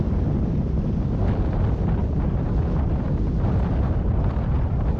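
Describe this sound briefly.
Steady, loud wind buffeting the microphone together with road rumble from a vehicle travelling along a highway.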